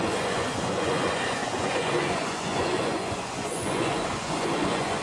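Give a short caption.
Container freight train hauled by an EF66 electric locomotive passing close by, the wheels of its long string of container wagons clacking over the rail joints in a continuous run of clicks.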